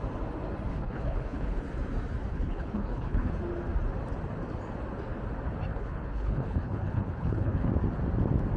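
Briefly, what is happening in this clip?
City street traffic.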